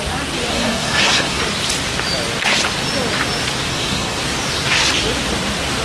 artist Vlado Martek making his way through town at the speed of posing white sheets of paper (A4) on the pavement
City of Zagreb, Croatia